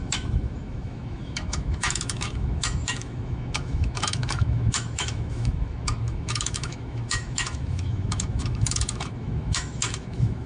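Click-type torque wrench ratcheting and clicking off as it tightens the engine's cover bolts to about 10 foot-pounds: sharp metallic clicks, single and in small clusters, at an irregular pace.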